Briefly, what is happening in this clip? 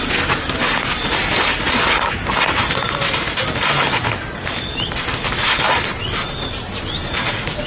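Rustling and crackling of dry leaf litter and kumquat branches as a person picks fruit and shuffles about in a crouch, with scattered sharp clicks and knocks from handling a woven bamboo basket.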